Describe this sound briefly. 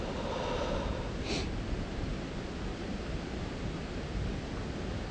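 Wind buffeting the microphone over a steady outdoor hiss.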